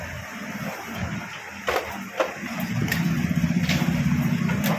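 Sharp clicks and knocks of an inverter's casing and plastic front panel being handled and pulled apart, the loudest two about two seconds in. A steady low buzzing hum sets in about halfway through and holds until near the end.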